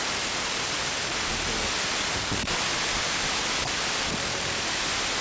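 Loud, steady FM receiver hiss from a software-defined radio demodulating wideband FM between and over weak stations in the 88 MHz band, with a few faint clicks as it is retuned. The uploader blames the raised noise on local interference from cheap battery chargers and LED strips.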